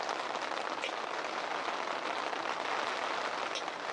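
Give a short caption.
Kitchen knife slicing carrots and potatoes on a wooden cutting board.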